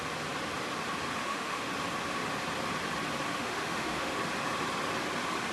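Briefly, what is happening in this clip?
Mark VII Merchandiser in-bay car wash's top dryer blower running steadily on its oscillating drying pass.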